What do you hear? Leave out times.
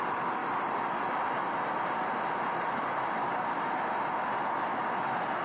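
Bernz-O-Matic air/propane hand torch firing into a small furnace, a steady, even rush of burning gas as it heats a graphite crucible to melt silver.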